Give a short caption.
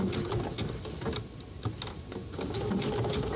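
Sewing machine stitching around an appliqué edge. Scattered clicks of the needle and feed come as the fabric is guided and turned.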